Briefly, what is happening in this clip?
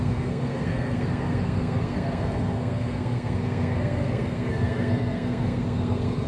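Steady low machine hum and rumble with a constant droning tone, unchanging throughout.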